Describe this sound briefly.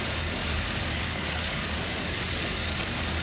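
A tractor engine and the Allis-Chalmers All-Crop 60 pull-type combine it tows, running steadily together while threshing soybeans. The engine's deep, even drone blends with the combine's machinery, with no change in pace.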